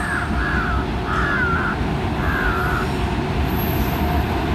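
A crow cawing four times in quick succession over a steady low rumble.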